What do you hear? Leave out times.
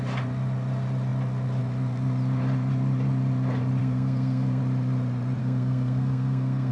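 Corvette C8 Z06's 5.5-litre flat-plane-crank V8 idling steadily as the car creeps down the carrier's ramps under its own power.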